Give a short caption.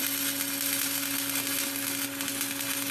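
Arc welding steel railing parts.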